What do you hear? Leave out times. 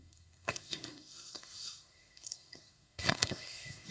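Irregular metallic clinks and knocks of dishes and utensils.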